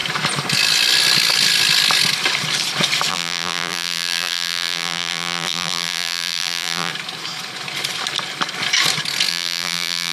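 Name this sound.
bicycle freehub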